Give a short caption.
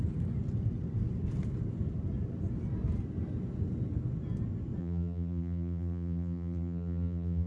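Boeing 737-300's CFM56-3 turbofan engines at takeoff power, heard inside the cabin as a loud, steady low drone during the takeoff roll.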